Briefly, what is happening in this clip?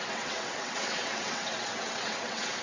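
Water pumped through pipes falling onto a roof of corrugated metal sheets and wood, a steady dense patter like heavy rain on a metal roof.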